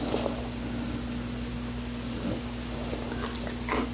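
A cockatoo's beak nibbling at a dog's fur: a few faint soft clicks and rustles, with a sharper click near the end, over a steady low electrical hum.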